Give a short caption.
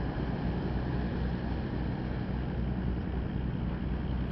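Engine of a large river cargo barge passing close by: a low, even pulsing under a constant hiss.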